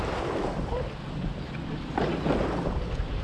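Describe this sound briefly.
Footsteps crunching on a gravel and pebble shore, with water splashing and wind on the microphone.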